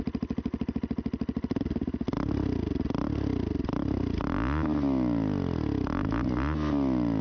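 KTM RC 200's single-cylinder engine through a newly fitted aftermarket Akrapovic dual exhaust. It idles with an even pulse, then from about two seconds in is revved several times, its pitch climbing and falling back each time.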